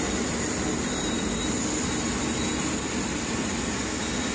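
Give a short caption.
Steady jet-turbine whine on an airport apron: a high whistle over a constant rushing hum, with no break and no change in pitch.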